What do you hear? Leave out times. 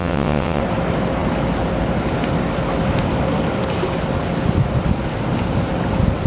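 A Splashtours amphibious bus cruising on the river, heard as a faint steady hum under the wash of water.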